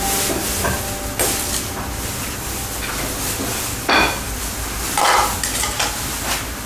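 Steel ladle clinking against porcelain soup bowls as broth is ladled in, with one loud ringing clink about three and a half seconds in and a short splash of soup soon after.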